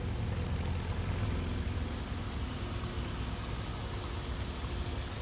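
Porsche 911 Carrera's flat-six engine running at low revs as the car creeps past, a steady low exhaust note.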